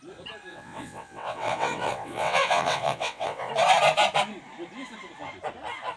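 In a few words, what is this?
goose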